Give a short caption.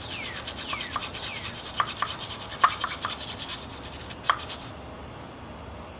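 Scrubbing and scraping grime out of the throttle bodies of a BMW E92 M3 engine.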